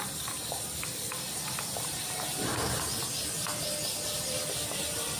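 A wooden stick stirring liquid in a plastic measuring beaker, its tip knocking the beaker wall in light, irregular clicks, with one louder swish of liquid a little under two and a half seconds in. It is stirring a precipitating chemical into the dissolved-gold solution.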